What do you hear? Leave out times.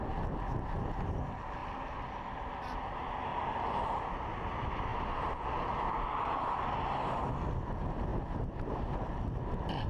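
Steady wind rush on the action camera's microphone while riding a bicycle along a road, mixed with tyre and road noise.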